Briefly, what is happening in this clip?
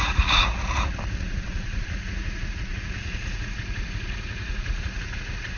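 Off-road quad and side-by-side engines running as a low, steady rumble.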